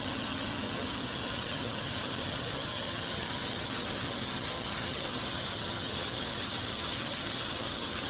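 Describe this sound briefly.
Tractor-driven wheat thresher running steadily: the tractor engine and the belt-driven threshing drum and blower make a loud, continuous drone.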